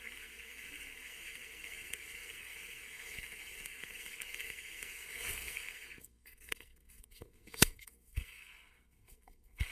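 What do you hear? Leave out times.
Shimano Tranx 500 baitcasting reel cranked by hand, a steady soft whir of its gears turning on a newly fitted DuPont Vespel bushing.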